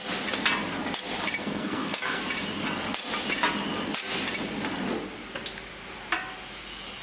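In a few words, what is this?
packing machine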